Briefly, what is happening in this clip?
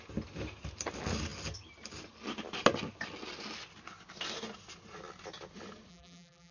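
Water dripping irregularly inside the enclosed cavity of a GRP boat hull, heard as scattered sharp drips and ticks, with occasional knocks and scrapes.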